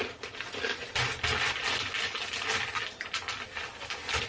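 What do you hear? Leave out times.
Plantain chips being handled and crunched.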